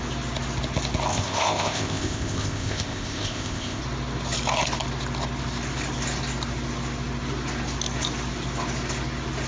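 Panther chameleon biting and chewing a superworm: a few faint crunching clicks, clustered about a second in and again about four and a half seconds in, over a steady low hum.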